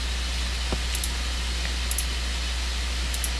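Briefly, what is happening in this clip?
Scattered light mouse clicks and computer keystrokes, irregular and spread throughout, over a steady low hum.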